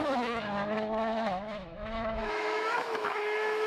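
Rally car engine running at high revs, its pitch rising and falling, then held steady before dropping away near the end.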